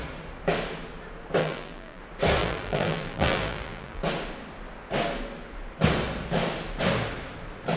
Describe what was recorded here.
Firefighters_music_band, drums, water, river, Arcos_de_Valdevez